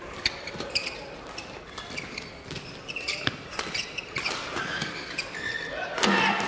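Badminton rally in an arena: a string of sharp racket strikes on the shuttlecock and brief squeaks of court shoes. A loud burst of crowd noise rises near the end as the point finishes.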